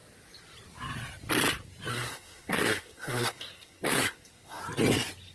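Tiger chuffing, its friendly greeting: a run of about six short breathy puffs through the nose, roughly one every half second to a second.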